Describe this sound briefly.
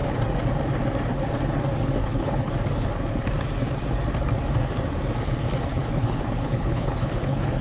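HO scale model train rolling along the track, a steady rumble of wheels on the rails.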